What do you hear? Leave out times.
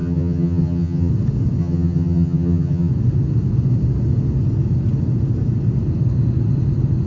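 Steady, low cabin rumble inside an Airbus A350-900 descending through cloud, heard from a window seat over the wing: engine and airflow noise.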